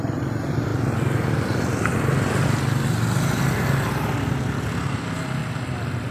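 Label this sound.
vehicle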